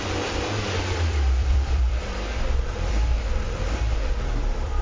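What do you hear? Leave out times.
Fiat Palio 1.3 16v four-cylinder petrol engine running under a homemade PIC-based sequential fuel-injection controller, its revs falling from about 2,100 rpm toward idle.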